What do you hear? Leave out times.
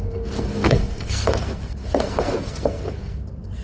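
Irregular footsteps and knocks on a hard floor and desk as a tall stack of paper is carried and set down.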